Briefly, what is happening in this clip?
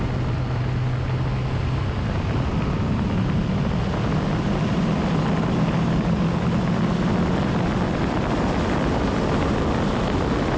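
A vehicle engine running steadily under a constant rush of noise.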